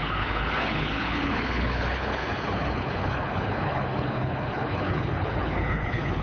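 Houston METRORail light rail train running past on street tracks: a steady rumble with city traffic, and a faint high whine near the end.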